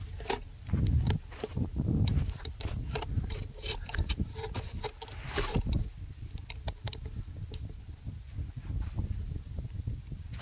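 Wind rumbling on the microphone and handling noise as the camera is moved and set in place, with scattered clicks and knocks and one sharper knock about half a second in.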